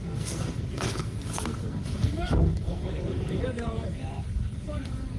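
Indistinct voices of people talking some way off, with one short, louder sound about two seconds in.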